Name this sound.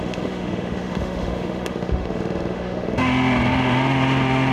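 engine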